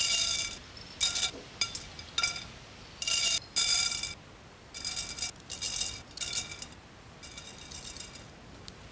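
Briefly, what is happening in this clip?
A small pan knocking and clinking against a gas burner's grate while whole spices are dry-roasted and stirred in it: short, sharp ringing clinks at irregular intervals, some in quick clusters.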